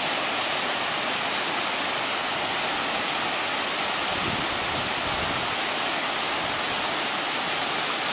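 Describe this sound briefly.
Waterfall cascading down stepped rock ledges into a pool: a steady, unbroken rush of falling water.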